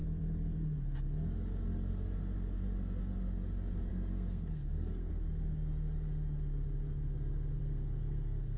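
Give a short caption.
A 2014 Honda Rancher 420 ATV's single-cylinder four-stroke engine running while the quad is ridden. The engine note rises and falls, with several steps and glides in pitch as the throttle and speed change.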